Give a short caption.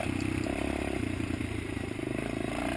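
Off-road motorcycle engine revving up and down under load.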